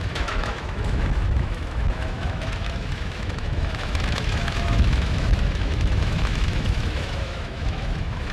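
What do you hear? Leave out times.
Wind buffeting the microphone in a heavy, uneven rumble over a steady hiss, with scattered light clicks of metal tongs at the grill grate.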